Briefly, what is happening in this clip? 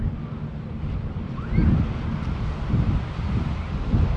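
Sea waves washing onto the rocky shore and beach below, heard as a steady rushing.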